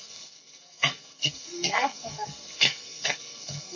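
A metal ladle scraping and knocking against a stainless steel pot as garlic, onion and meat are stirred while sautéing, with a light sizzle of frying underneath. About six sharp, irregular knocks come from about a second in.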